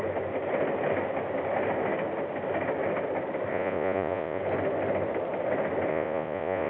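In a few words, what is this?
train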